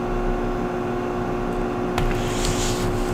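A steady low electrical hum with faint handling noise: a soft click about two seconds in and a brief rustle just after, as the coin album is shifted in gloved hands.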